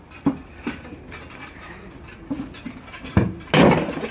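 Gladiator sparring: scattered sharp knocks of spear, sword and shields striking, with the loudest clash about three and a half seconds in.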